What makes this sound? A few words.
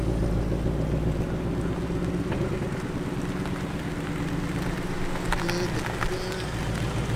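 car engine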